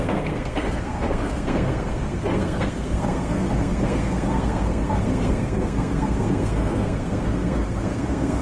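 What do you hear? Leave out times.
Cabin noise inside a TEMU1000 Taroko Express tilting electric train running at speed: a steady rumble from the wheels on the rails, with scattered sharp clicks.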